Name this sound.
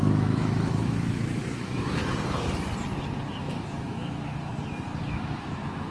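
road traffic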